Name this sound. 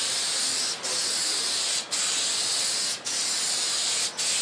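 spray can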